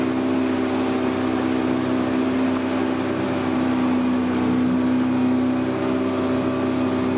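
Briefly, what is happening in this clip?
Outboard motor of an open aluminum fishing skiff running steadily under way.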